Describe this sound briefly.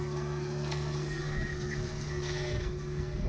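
A Kubota U55-4 mini excavator's diesel engine runs steadily at working speed, with a wavering hydraulic whine that fits the MTL XC5 brush cutter attachment spinning.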